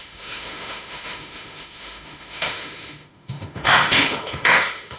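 Cardstock being handled and folded by hand: low rustling, then a few short, louder rustles of the card being creased in the second half, the two loudest close together near the end.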